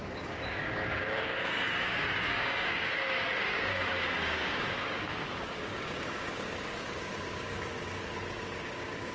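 A car driving by: engine and tyre noise swell over the first second, stay loudest for a few seconds, then ease off to a steadier, lower running sound.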